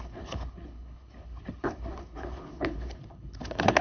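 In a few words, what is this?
paper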